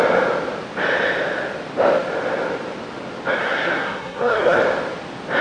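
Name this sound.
breathing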